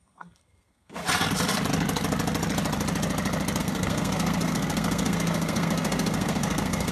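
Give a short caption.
Johnson 9.9 two-stroke outboard motor, its lower unit sitting in a test barrel of water. A few light clicks and knocks come first.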